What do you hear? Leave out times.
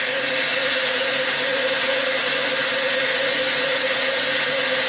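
FEBA F600 single-knife lathe slitter running, its rotating circular knife and drives giving a steady hiss with a constant hum-like tone.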